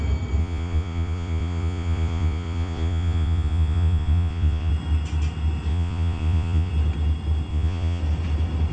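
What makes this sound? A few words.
freight train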